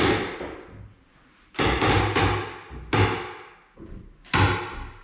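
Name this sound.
impact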